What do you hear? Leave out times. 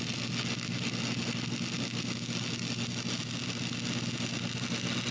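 Arc welding.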